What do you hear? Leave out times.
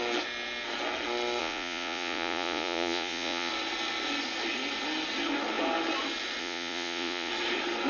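Old six-band portable radio giving out a steady buzzing hum over hiss and static.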